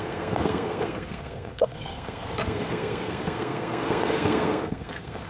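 Canoe paddling in shallow water: water swishing and splashing around the paddle and hull, with a few sharp knocks, the loudest about one and a half seconds in, and a longer surge of water noise near the end.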